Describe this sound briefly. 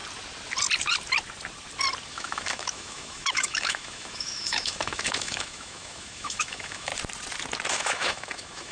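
Irregular crunching and scuffing of footsteps on stones and dry leaves, in short uneven bursts.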